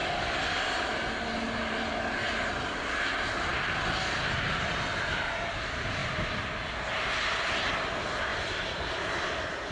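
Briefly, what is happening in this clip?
Airbus A321-231's two IAE V2500 turbofans at takeoff thrust during the takeoff roll.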